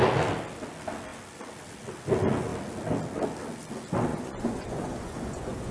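Rain falling steadily, with three rolls of thunder about two seconds apart.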